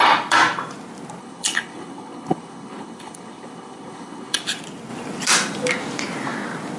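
Eggs being cracked on the rim of a bowl: a few sharp taps of shell against the bowl at the start, a few more scattered through the middle, and another cluster near the end as the next egg is cracked.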